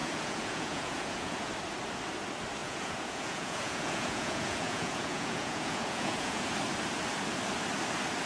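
A steady, even rushing noise with no distinct events or rhythm.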